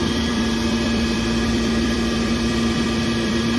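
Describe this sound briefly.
Steady drone of running boiler-room machinery: one strong low hum with many fainter steady tones above it, unchanging throughout.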